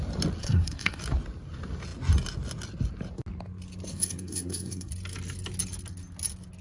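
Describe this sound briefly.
Keys jangling and clicking against an Oldsmobile's steering column as the ignition key is handled.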